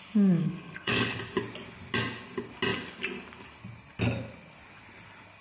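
Chopsticks and tableware clinking: a string of about seven separate sharp taps and knocks of utensils on plates and a glass bowl, with a louder knock just before the end. A short falling hummed voice sound about half a second in.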